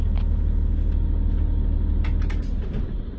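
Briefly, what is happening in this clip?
Solaris Urbino 8 midibus's 6.7-litre diesel engine idling steadily after a rev, with a few clicks in the cab.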